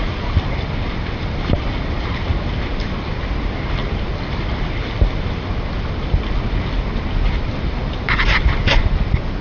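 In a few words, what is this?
background noise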